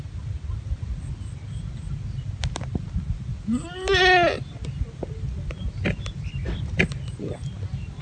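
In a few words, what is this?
goat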